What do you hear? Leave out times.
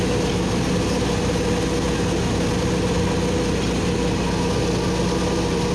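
Massey Ferguson four-wheel-drive tractor's diesel engine running steadily at a constant note.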